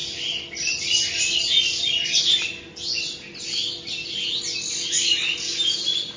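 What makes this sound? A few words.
birds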